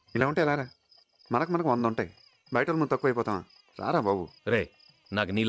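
A man's voice speaking in short, emphatic phrases with brief pauses between them, over a faint, steady, high-pitched background tone.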